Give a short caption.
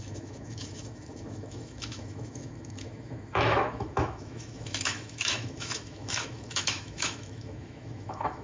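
Kitchen handling sounds while potato wedges in a parchment-lined steel roasting pan are seasoned with spices and olive oil.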